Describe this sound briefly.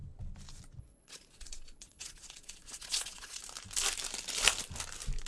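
Foil wrapper of a baseball card pack being torn open and crinkled by hand.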